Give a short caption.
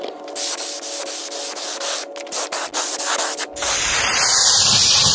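Gravity-feed HVLP spray gun hissing as epoxy primer is sprayed onto a bare truck hood.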